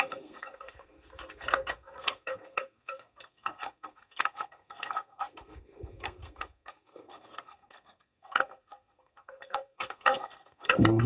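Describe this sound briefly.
Irregular metallic clicking and scraping of a hand tool against a Peugeot XD diesel engine block as the oil pump thrust plug is worked into place.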